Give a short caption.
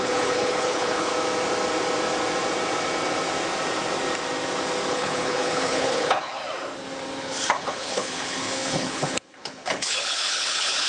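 Okuma MC-50A CNC vertical machining center running: a steady mechanical hum with several whining tones.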